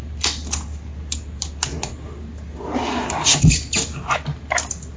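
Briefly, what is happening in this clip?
A new Asus ROG Zephyrus G14 laptop in its clear plastic wrap being handled.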